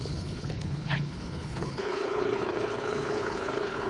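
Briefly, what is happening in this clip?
Motor scooter engine running steadily at idle.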